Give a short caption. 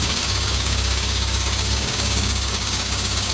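Home-built compressed-air engine running on shop air, unloaded: a loud, steady hiss of exhausting air over a fast low rumble from the cycling pneumatic cylinders.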